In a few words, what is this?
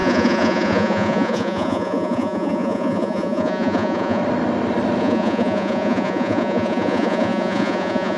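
crane engine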